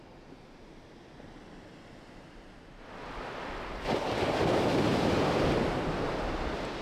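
Sea waves breaking and washing over a shingle beach, with wind on the microphone. It starts faint and swells about three seconds in, with a sudden surge about four seconds in as a wave crashes, then eases off slightly.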